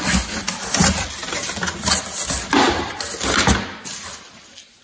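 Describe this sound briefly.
Cardboard shipping box being opened by hand: flaps pulled apart and folded back with scraping rustles and several sharp knocks of cardboard.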